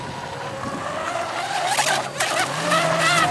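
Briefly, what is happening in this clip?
Pro Boat Miss Geico RC racing boat running flat out on a 6-cell LiPo, its electric motor giving a steady high whine.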